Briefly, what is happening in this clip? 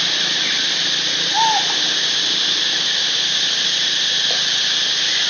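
Steady outdoor insect drone with a few brief chirping calls over it.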